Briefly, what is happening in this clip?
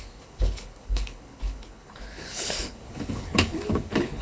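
Trading cards and the pages of a card binder being handled.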